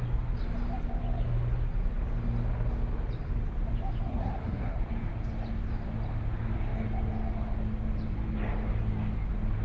慈濟醫院花蓮院區, Taiwan - birds sound
Aircraft flying through, Environmental sounds, birds sound
Binaural recordings
Zoom H4n+ Soundman OKM II
24 February 2014, 10:34